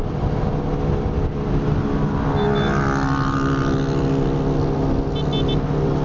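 Honda CB650R's inline-four engine pulling hard as the motorcycle accelerates at highway speed, its pitch rising, with wind rushing past.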